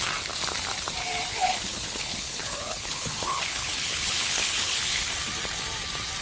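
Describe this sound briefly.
Signal flare burning after being fired, with a steady sizzling hiss that slowly fades.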